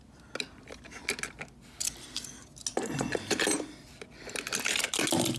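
Small diecast metal toy vehicles clinking and clattering as they are handled and set down on a tabletop: a few light clicks at first, then denser rattling from about halfway, with sharp knocks near the end.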